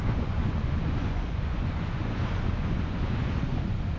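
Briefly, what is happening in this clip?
Ram Power Wagon pickup driving slowly over a dirt and gravel track: a steady low rumble of engine and tyres.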